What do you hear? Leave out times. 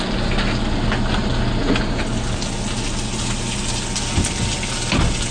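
Steady sizzle of fish frying in skillets on the stove.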